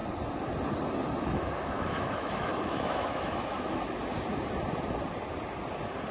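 Sea surf washing in over shoreline rocks, swelling briefly about two and a half seconds in, with wind buffeting the microphone.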